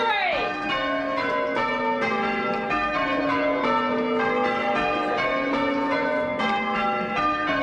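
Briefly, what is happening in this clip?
Full-circle church bells rung in changes, a steady, evenly paced run of bell strokes heard from inside the ringing chamber, with the ringers pulling the bell ropes.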